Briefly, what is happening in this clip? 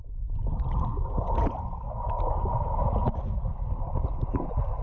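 Loud, muffled rush and gurgle of churned water and bubbles, heard through a camera microphone held underwater in a swimming pool, as a swimmer kicks with short swim fins.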